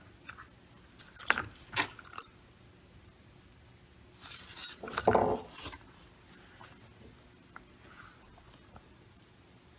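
Garlic cloves crackling inside a silicone garlic-peeler tube as it is rolled by hand on a plastic cutting board, the papery skins crunching loose. It comes in a few short bursts, with a longer one about halfway through.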